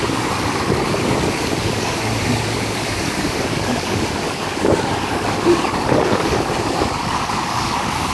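Steady outdoor road-traffic noise from cars, with a few short thumps about four and a half to six seconds in.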